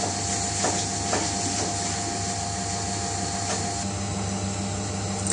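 Steady machine hum and hiss of a kitchen, with a few faint clicks.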